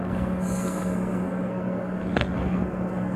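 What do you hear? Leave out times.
A packet of dry yeast handled and emptied into a stainless steel stand-mixer bowl: light rustling.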